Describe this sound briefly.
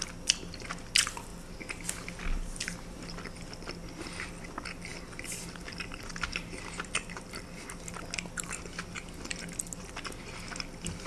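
Close-miked mouth sounds of someone chewing fettuccine alfredo with lips smacking: a run of wet clicks and smacks.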